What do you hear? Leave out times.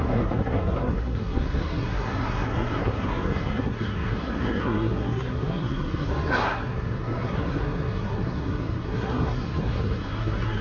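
Riding a motorcycle in city traffic.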